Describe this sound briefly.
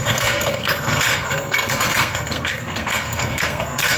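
Steel 3-ton floor jack being rolled back and forth across a sealed concrete floor: its wheels rumble and the frame rattles with a quick, irregular run of clicks and knocks.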